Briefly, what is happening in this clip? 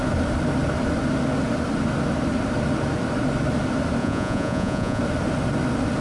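Steady background hum with a faint hiss, held at one level with no changes or distinct events: room tone.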